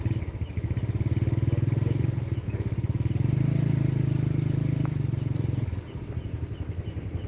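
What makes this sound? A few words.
engine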